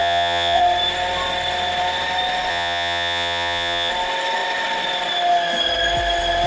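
Preethi Zodiac mixer grinder's motor running under load with its food-processor attachment, kneading chapathi dough from flour, water and oil. It gives a steady whine, and right at the end it is switched off and winds down, falling in pitch.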